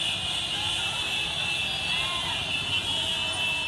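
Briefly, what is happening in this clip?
Crowded street traffic: motorcycle and car engines running among a dense crowd, with a steady high-pitched din of many horns and scattered voices.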